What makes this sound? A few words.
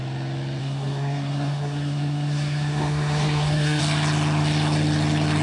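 aircraft engine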